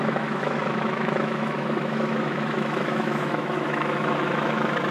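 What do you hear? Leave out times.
Helicopter flying overhead.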